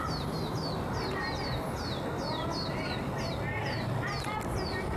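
Lesser goldfinch fledglings begging for food: a quick series of short, high, downward-slurred calls, about three a second. Two sharp clicks come about four and a half seconds in.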